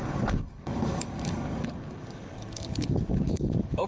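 Knocks and clicks of someone moving about inside a vehicle's cab, with a sharp knock about half a second in and a run of lighter clicks near the end, over a low rumble.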